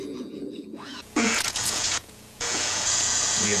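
Hissy, low-fidelity film soundtrack. A brief scratchy noise starts suddenly a little over a second in, then a steady tape-like hiss runs on, with a voice near the end.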